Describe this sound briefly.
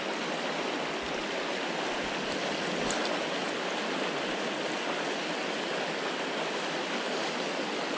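Upper Deschutes River running fast and shallow around the logs, a steady rushing of current.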